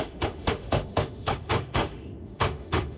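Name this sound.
knocking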